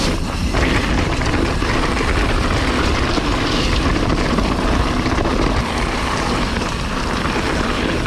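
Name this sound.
mountain bike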